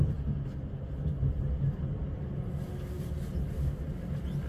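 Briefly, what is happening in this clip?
Elizabeth line Class 345 electric train running at speed, heard from inside the carriage: a steady low rumble of wheels on rail and running gear, with a faint steady hum above it.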